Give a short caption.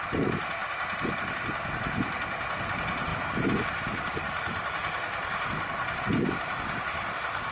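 Kubota walking tractors' single-cylinder diesel engines running steadily as they plow. A few brief low rumbles break in.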